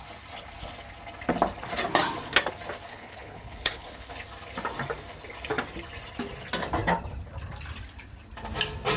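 Tap water running into a plastic tub while steel dishes are scrubbed by hand, with scattered sharp clinks and clatters of the metal plates.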